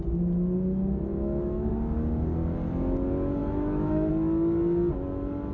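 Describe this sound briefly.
Porsche 911 GT3 RS's naturally aspirated 4.0-litre flat-six heard from inside the cabin at speed on track.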